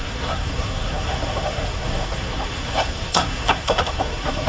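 A few sharp, irregular metallic clicks from a socket wrench working a front brake caliper mounting bolt on a Suzuki Katana. They cluster about three to four seconds in, the loudest near the middle of that stretch, over a low steady hum.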